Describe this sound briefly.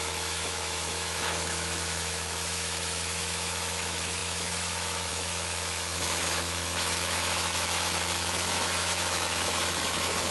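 A motorboat's engine running steadily at speed.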